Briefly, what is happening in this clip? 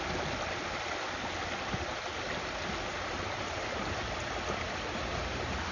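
Shallow rocky creek running over and around stones: a steady, even rush of flowing water.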